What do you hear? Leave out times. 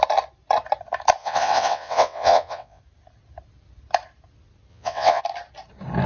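Toy ambulances being handled over a cardboard box: bursts of scraping and rustling, with scattered clicks and knocks of plastic and metal.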